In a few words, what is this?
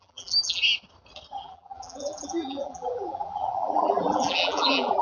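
songbird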